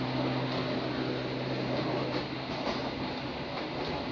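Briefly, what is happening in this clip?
Diesel railcar running along the track: a steady rumble of wheels on rails and engine, with rail-joint clacks.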